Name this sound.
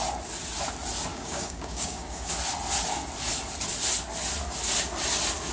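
paintbrush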